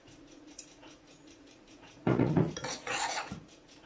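A metal measuring spoon clinks sharply against a ceramic bowl a little over two seconds in, followed about a second later by a softer scrape of the spoon in the oil-and-paprika mixture.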